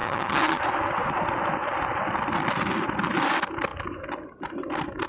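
Motorcycle in motion: wind rushing over the microphone, with the engine running underneath. The rush eases about three seconds in, giving way to choppier gusts and rattles.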